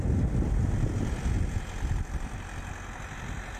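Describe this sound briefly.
Farm tractor engine running as it works across the beach sand, a steady low rumble mixed with wind buffeting the microphone.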